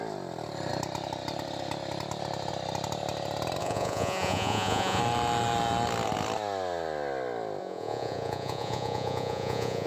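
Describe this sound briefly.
Two-stroke chainsaw cutting a tangkil (melinjo) log, the engine running at high revs under load.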